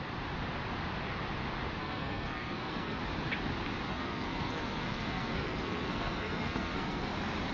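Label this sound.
stream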